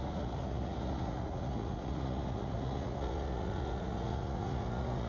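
A Suzuki Raider 150 motorcycle's single-cylinder four-stroke engine running at riding speed, heard under steady wind rumble on the on-bike microphone. Its engine note stands out more clearly from about three seconds in.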